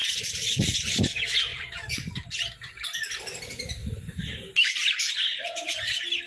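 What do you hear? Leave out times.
A flock of budgerigars chattering: a dense, continuous mix of chirps, warbles and squawks.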